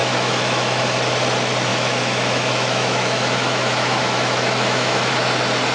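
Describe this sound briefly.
Cabin noise of a small high-wing propeller plane in flight: a steady engine and propeller drone with an even rush of air, holding constant.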